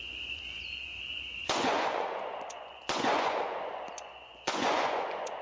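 Glock 22 .40-calibre pistol firing three single shots about a second and a half apart, each followed by a long fading echo. The pistol feeds and cycles from an aftermarket 30-round magazine without jamming.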